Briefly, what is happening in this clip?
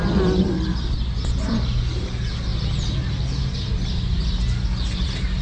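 Many small birds chirping in the trees, over a steady low hum.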